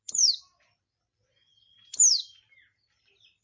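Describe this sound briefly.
Female white-eye (pleci) calling.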